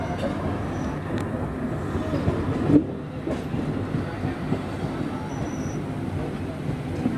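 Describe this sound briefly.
Express train running, heard on board an LHB coach: a steady rumble and rail clatter.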